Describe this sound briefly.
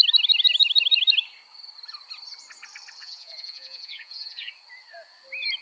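Woodlark singing: about half a dozen phrases, each a fast run of repeated liquid notes, some sliding down in pitch, with short pauses between phrases. A faint steady high tone runs underneath.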